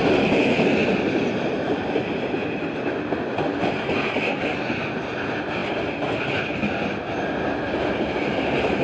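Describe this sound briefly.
Freight cars of a mixed Norfolk Southern train rolling past: a steady rumble and clatter of steel wheels on the rails.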